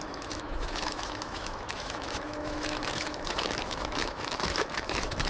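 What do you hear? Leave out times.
Brown kraft packing paper being unwrapped and crumpled by hand close to the microphone: continuous crinkling and crackling.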